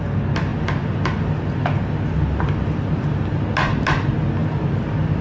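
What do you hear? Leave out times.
Silicone spatula scraping and tapping against a stainless steel tray as a thick tomato filling is worked and scooped up: scattered light clicks.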